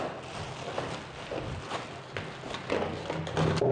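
Clear plastic packaging film crinkling and rustling irregularly as hands pull and handle it, with a louder crackle near the end.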